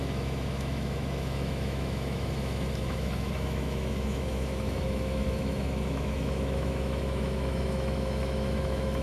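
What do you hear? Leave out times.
Bobcat 319 mini excavator's diesel engine running steadily while the boom and log grapple work.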